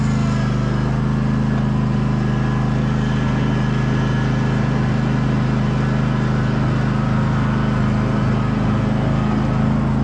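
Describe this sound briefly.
Lawn mower engine running steadily at full throttle.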